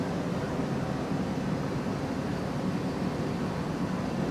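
Okuma Howa 2SP V55 vertical CNC lathe running with its table spindle turning: a steady, even mechanical rushing noise, mostly low in pitch.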